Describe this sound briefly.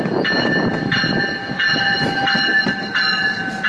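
NJ Transit Multilevel double-deck commuter train arriving and passing close by, with the rumble of wheels and cars.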